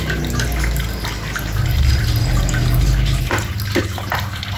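Ceramic dishes and chopsticks clinking three times in quick succession as a plate of bean sprouts is moved, over a steady low rumble.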